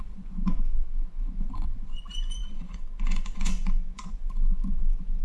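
Soft clicks and taps of trading cards being handled on a tabletop, over a steady low hum. A brief high squeak comes about two seconds in.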